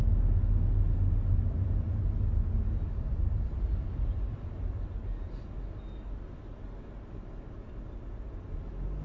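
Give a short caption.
Car driving on a paved road, heard from inside the cabin: a steady low rumble of road and engine noise.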